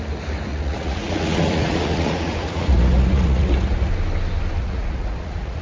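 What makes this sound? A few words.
ocean waves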